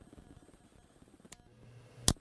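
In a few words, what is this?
device button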